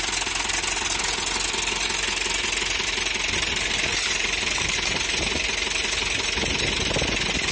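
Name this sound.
tractor engine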